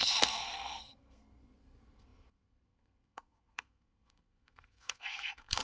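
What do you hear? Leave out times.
Hard plastic toy parts being handled.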